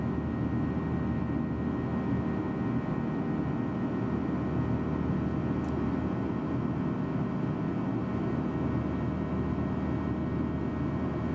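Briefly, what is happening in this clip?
Boeing 737-800 cabin noise during the climb-out: the steady roar of its CFM56 turbofan engines and the air over the fuselage, heard from a window seat, with a few thin, steady whining tones over a deep rumble.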